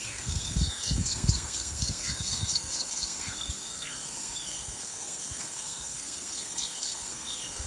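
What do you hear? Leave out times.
Insects chirping in repeated trains of rapid high pulses, with short falling bird chirps scattered between them. A low rumble.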